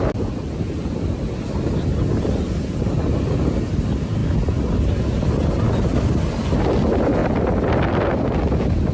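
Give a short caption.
Strong storm wind buffeting the microphone in gusts, over the steady noise of heavy surf breaking.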